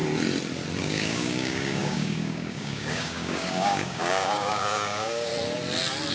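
Dirt bike engines revving as motocross bikes race past on a dirt track, the engine note rising and falling; one bike's pitch climbs steadily as it accelerates about halfway through.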